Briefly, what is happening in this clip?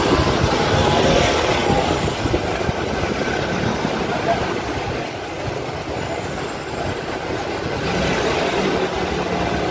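City street traffic: the engines and tyres of passing cars and taxis.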